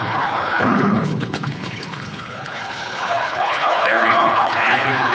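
Ice-arena crowd noise at the start of a short track speed skating race: a sharp start signal about half a second in, quick clicks after it, and then a voice over the crowd din.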